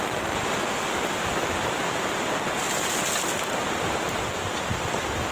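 Steady hiss of light rain falling.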